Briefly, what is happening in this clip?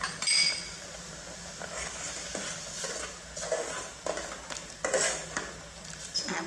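A ladle stirring pumpkin porridge in an aluminium cooking pot, with irregular clinks and scrapes against the pot's sides.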